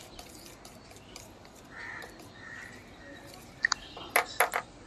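A crow cawing: a few short, harsh calls in quick succession about four seconds in, with fainter bird calls before them.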